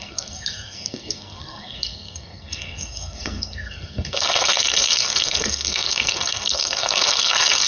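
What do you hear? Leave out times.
Batter-dipped spinach leaf frying in hot oil in a kadai.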